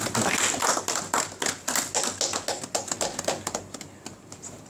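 A small group of people applauding by hand in a small room; the claps thin out and stop near the end.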